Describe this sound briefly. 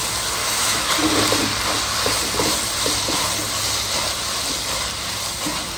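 Sauce-coated noodles and vegetables sizzling in a hot wok while a spatula stirs and tosses them. There are occasional light knocks and scrapes of the spatula against the pan.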